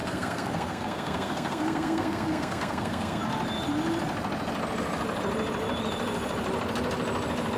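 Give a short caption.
Combine harvester running steadily while cutting ripe paddy rice, its engine and machinery making a loud, continuous noise.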